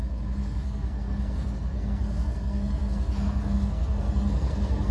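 Union Pacific diesel locomotive drawing near and passing close by: a steady engine drone with a deep hum, slowly growing louder as it arrives.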